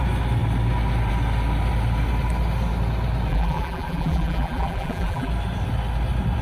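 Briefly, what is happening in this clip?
Diesel engine of a Doosan wheeled excavator running steadily as it works its boom and bucket.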